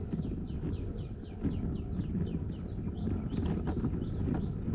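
A bird calling a quick series of short, falling notes, about four a second for a couple of seconds, then a few more scattered notes, over steady wind rumble on the microphone.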